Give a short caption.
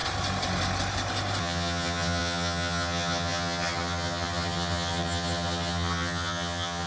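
Vineyard tractor's engine running steadily as it drives along the vine rows working a mounted vine-trimming rig that cuts the vines top, bottom and sides.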